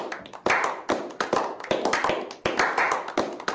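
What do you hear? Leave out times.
A small group of men clapping their hands.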